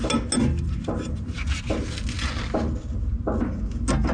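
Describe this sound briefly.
Crescent wrench clicking and tapping against the bolt of a damper clamp on a steel fireplace damper as it is tightened, with a few sharp metal clicks spread through.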